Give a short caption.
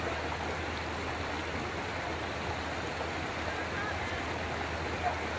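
Steady rushing of water from a small garden waterfall spilling into a pond, an even hiss with no breaks, over a faint low hum.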